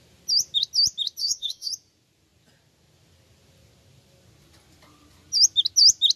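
Cinereous tit (gelatik wingko) singing: two quick bursts of repeated two-note phrases, a high note dropping to a lower one, each burst about a second and a half long, the second one near the end.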